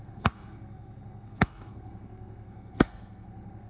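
Three sharp blows of an orange plastic-faced mallet driving a metal bushing into a brush hog tail-wheel hub, spaced a little over a second apart.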